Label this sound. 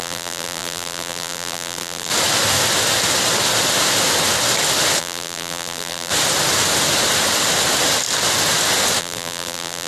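steering rack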